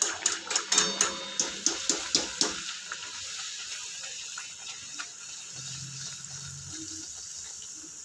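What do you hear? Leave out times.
Puri deep-frying in hot oil in a kadhai: a steady sizzle.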